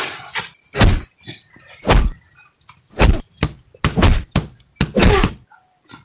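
Heavy punch impacts, the kind of dubbed fight-scene hit effects used in action films: about seven thuds in a row, about one a second at first and then quicker, stopping a little after five and a half seconds in.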